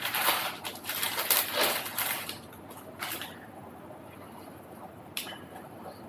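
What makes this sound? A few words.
rustling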